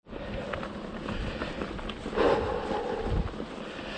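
Mountain bike rolling along a dirt track, heard from a handlebar-mounted camera: tyre rumble over the ground with small rattles and knocks from the bike, and wind buffeting the microphone. The noise swells for a moment about two and a half seconds in.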